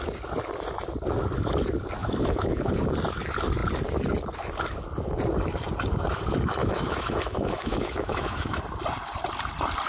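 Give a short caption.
Water splashing unevenly around the legs of a German Shepherd wading through shallow water, over wind noise on the microphone.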